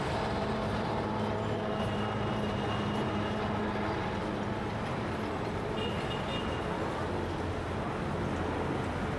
New Howrah Bridge Approach Rd, Gulmohar Railway Quarters, Mali Panchghara, Howrah, West Bengal, Inde - Howra Bridge - Ambiance
Howrah Bridge
Ambiance sur le pont